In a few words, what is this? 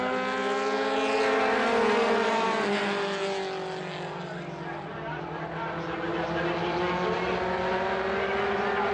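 race car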